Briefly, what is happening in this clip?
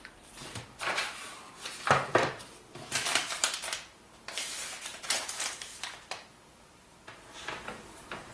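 Large paper sheets rustling and crinkling as they are folded and handled, with a few light knocks and clicks from small items being picked up and put down.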